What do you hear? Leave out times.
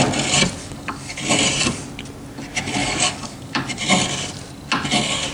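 Hand gouge carving the bowl of a maple spoon.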